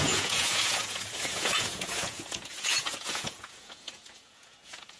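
Old items being handled while rummaging through boxes: rustling with a few sharp knocks and clicks, dying away near the end.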